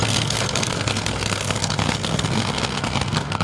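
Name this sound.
drag racing engine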